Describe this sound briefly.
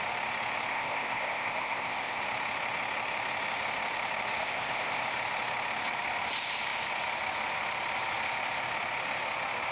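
Diesel engine of a 2010 Seagrave Marauder II fire engine running steadily close by as the rig pulls out and stands in the street.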